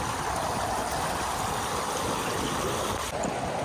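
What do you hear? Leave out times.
Steady sound of running water by an outdoor swimming pool.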